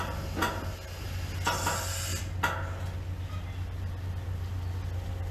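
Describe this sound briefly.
A ship's boat lift hoisting a speedboat over the side: a steady low machinery drone with scattered clanks and knocks.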